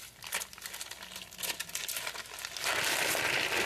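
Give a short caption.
Plastic packaging bags crinkling as they are handled and rummaged through.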